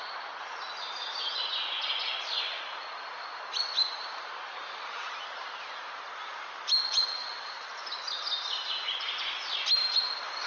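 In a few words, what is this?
bird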